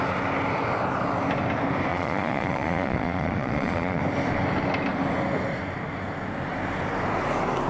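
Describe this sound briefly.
A steady, loud engine drone with a constant low hum, running on without a break.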